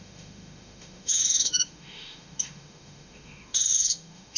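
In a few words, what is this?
white-eye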